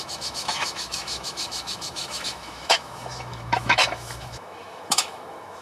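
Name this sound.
scraping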